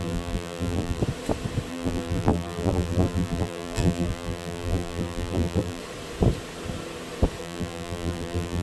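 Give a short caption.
Eating off steel plates by hand and with a spoon: irregular soft taps and knocks.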